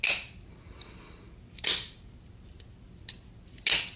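Double-action out-the-front automatic knife (Axial Shift Gen3, aluminium handle) firing its blade out and back in: three sharp snaps about two seconds apart, each dying away quickly, with a faint click just before the third.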